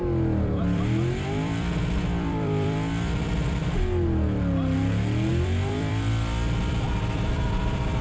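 Cammed LS V8 in a Chevy S-10 burnout truck, heard from inside the cab during a burnout: the revs dip and climb back twice, then are held steady at high revs for the last few seconds.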